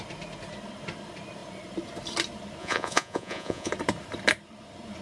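Stew simmering in a lidded pan on a gas burner, a steady low hiss, broken by a quick run of irregular sharp clicks and knocks from about two seconds in to about four and a half seconds.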